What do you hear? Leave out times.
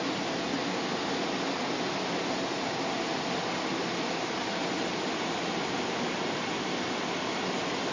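Rapid Silver rollover automatic car wash machine running over a car: its brushes and water spray give a steady rushing noise with motor hum.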